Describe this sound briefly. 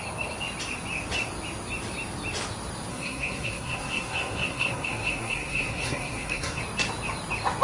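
Bird calls: a fast run of short, high chirps with a brief break.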